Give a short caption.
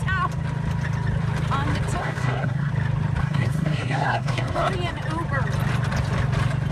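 A woman talking over the steady low drone of a moving tuk-tuk.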